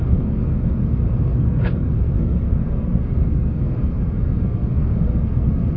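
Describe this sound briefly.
Steady low rumble of a car heard from inside the cabin.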